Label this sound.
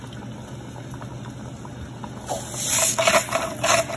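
stirring pot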